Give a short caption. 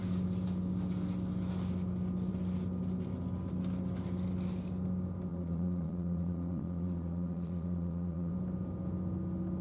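Class 180 diesel multiple unit heard from inside the carriage, pulling away from a station: the underfloor Cummins QSK19 diesel engine and transmission drone, with their pitch slowly rising as the train gathers speed.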